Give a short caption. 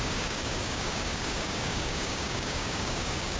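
Loud, steady static hiss, spread evenly from low to high pitch with no other sound over it.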